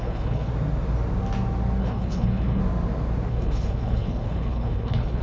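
Steady low room hum, with a few faint, short scratches of a pen writing on a notepad.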